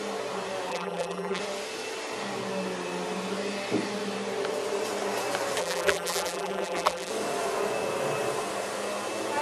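A steady machine-like hum over hiss, with a few light clicks about halfway through.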